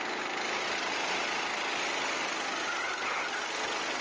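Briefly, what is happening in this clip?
Go-kart engine running hard, its pitch rising and falling with speed, under a loud, steady rush of noise.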